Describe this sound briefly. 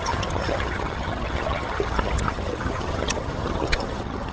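Small river flowing, a steady rush of water over the shallows, with a few scattered light clicks.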